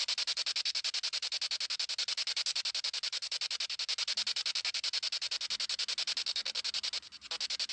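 Ghost-hunting spirit box sweeping the radio band: loud static chopped into rapid, even pulses many times a second, with a brief break about seven seconds in.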